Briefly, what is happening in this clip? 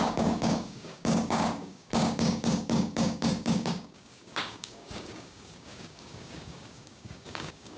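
A mallet striking a wedge held against a person's lower back in a chiropractic percussion adjustment.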